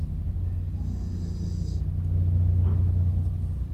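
A faint, steady low hum of background noise, with no distinct handling sounds standing out.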